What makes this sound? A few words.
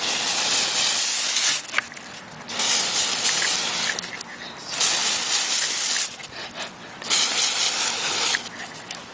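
hose nozzle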